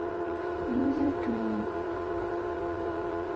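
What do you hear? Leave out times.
A loud, steady hum made of several constant tones held together like a chord.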